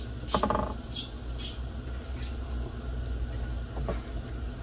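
Breaded eggplant slice frying in shallow vegetable oil, a steady sizzle, while egg wash sloshes and drips as a slice is dipped by hand. A short squeaky sound about half a second in.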